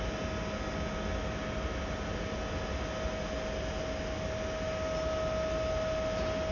Spielfeld, Strass, Steiermark - station ambience, waiting
ideling continued... strolling around, contemplating on the remains of former activity: restaurants, a bistro, other buildings of unclear purpose, all abandoned, melancholic perception. distant churchbells later.
(SD702 Audio Technica BP4025)